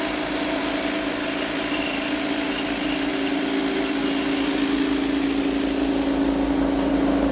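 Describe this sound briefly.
Electric 6N80 rice mill running steadily while milling paddy.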